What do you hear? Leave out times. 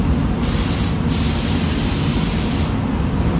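Gravity-feed automotive paint spray gun hissing as the painter sprays a bumper cover, over the steady air noise of the paint booth.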